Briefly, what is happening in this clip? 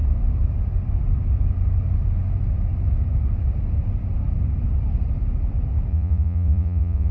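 Wind buffeting the microphone: a steady low rumble with no clear engine note.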